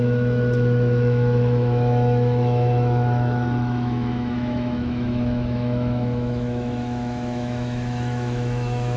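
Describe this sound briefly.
Small petrol engine of a yard tool running loudly at a steady high speed.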